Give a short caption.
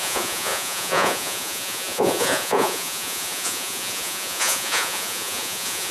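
Scattered soft rustles and light taps of hands working a thin rubber strip and small parts at a wooden table, about a dozen brief handling noises with quiet between them.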